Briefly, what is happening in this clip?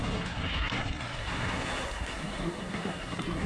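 Skis hissing and scraping over snow through a series of turns, the rush swelling and fading with each turn, with wind buffeting the action camera's microphone.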